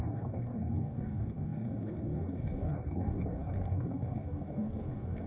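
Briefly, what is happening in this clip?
Muffled underwater noise through a camera's waterproof housing on a scuba dive: a steady low rumble of water, swelling now and then with the gurgle of divers' exhaled regulator bubbles.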